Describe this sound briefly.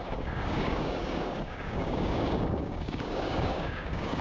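Wind rushing over the microphone of a skier carving fast turns on groomed snow.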